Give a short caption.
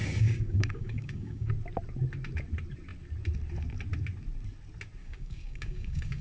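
Scuba diver breathing through a regulator underwater.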